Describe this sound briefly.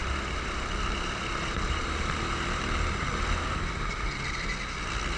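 Onboard sound of a twin-engined Prokart racing kart at race pace, the engines' revs rising and falling through the corners, with wind noise on the microphone.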